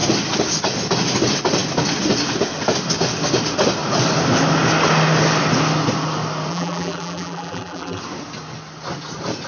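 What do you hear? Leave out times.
Sri Lanka Railways Class S12 diesel multiple unit passing close by. Its rumble builds as it approaches.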